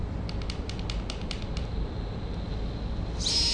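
A quick run of about half a dozen light clicks, then near the end a loud, steady, high whine starts: the DJI Inspire 2's transform motor running as the drone is taken out of travel mode.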